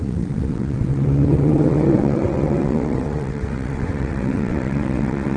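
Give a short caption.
2014 Mustang GT's 5.0 V8 through a Borla ATAK cat-back exhaust: a deep exhaust rumble heard from down the street.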